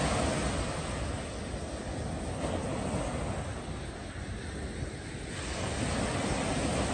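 Wind rushing over the microphone with waves washing at a sea breakwater: a steady noisy rush that eases a little midway and rises again.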